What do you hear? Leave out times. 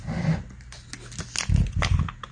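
Plastic water bottle being handled over a shaker cup: scattered crinkling clicks from the thin plastic.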